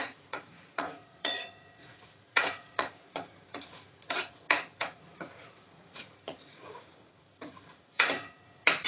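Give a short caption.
Steel ladle clinking and scraping against a metal kadhai while a thick masala paste is stirred.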